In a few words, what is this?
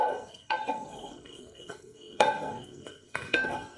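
spoon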